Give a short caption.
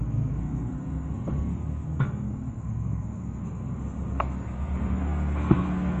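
Steady low background rumble.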